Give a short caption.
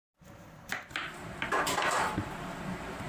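Kitchen knife chopping apple into chunks on a wooden cutting board, each cut ending in a sharp knock of the blade on the board.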